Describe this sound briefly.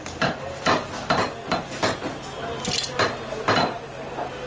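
Butcher's cleaver chopping raw meat on a wooden stump block.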